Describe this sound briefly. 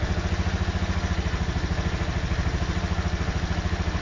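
Small scooter-type motorcycle engine idling steadily with an even, regular pulse, left running while its battery charging voltage is measured.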